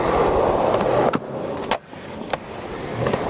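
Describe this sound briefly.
Skateboard wheels rolling over concrete with a steady rumble, broken by several sharp clacks of the board.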